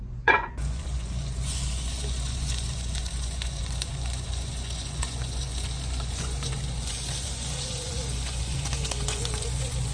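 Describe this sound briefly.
Fish fillets in coconut oil sizzling and frying in a cast-iron skillet over a wood campfire, with small crackling pops.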